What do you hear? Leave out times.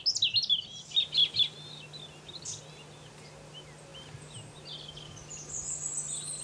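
Small songbirds calling and singing: many short chirps, quick trills and thin whistles come and go, with a steady low hum underneath.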